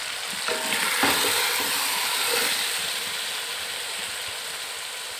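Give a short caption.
Chicken and capsicum sizzling as they fry in a metal pot.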